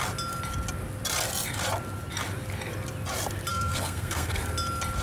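Garden hoe chopping and scraping through loose soil, faint, a stroke every second or so.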